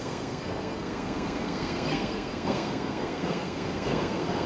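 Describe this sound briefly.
New York City subway trains running through an underground station: a steady rumble and rattle of steel wheels, with clicks over the rail joints and intermittent high wheel squeal.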